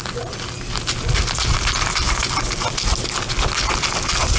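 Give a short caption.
Deer feeding from a plastic tub right at the microphone, crunching dried mealworms and knocking the tub with its muzzle.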